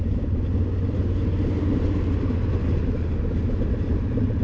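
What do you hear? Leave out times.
A cruiser motorcycle's engine running steadily at road speed, with wind noise rushing over the microphone.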